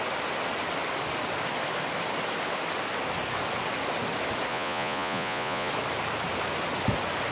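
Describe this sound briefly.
Creek water rushing steadily over rocks.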